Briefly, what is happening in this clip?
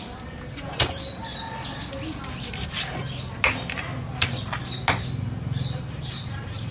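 Large kitchen knife slicing raw beef on a wooden chopping board, the blade knocking sharply against the board at irregular intervals. Birds chirp in the background.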